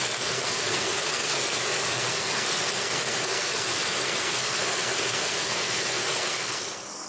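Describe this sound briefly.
Mountain stream rushing over boulders and a small cascade, a steady, loud rush of water.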